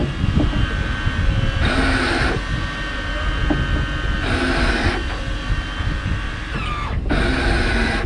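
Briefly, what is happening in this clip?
Fishing boat at sea.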